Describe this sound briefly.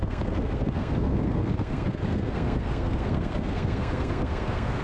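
Steady wind noise buffeting the microphone over the rush of waves on the open sea, a dense, even roar heaviest in the low end.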